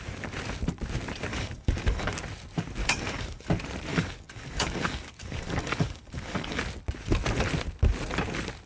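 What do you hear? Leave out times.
Jumping on a trampoline.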